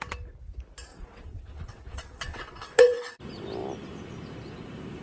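Scattered clicks and knocks, with one sharp ringing clink about three seconds in. After a sudden cut comes a steady chorus of frogs croaking.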